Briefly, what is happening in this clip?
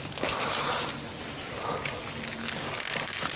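Leather belt with a metal buckle being pulled out of trouser loops and handed over.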